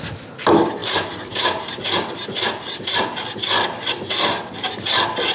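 Metal bench plane taking short, quick cuts across the end grain of a wooden board, about two scraping strokes a second starting about half a second in. Each stroke stops partway so the far corner of the end grain doesn't split off.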